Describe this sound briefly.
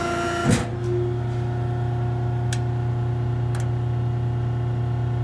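Beam-type hydraulic die-cutting press running.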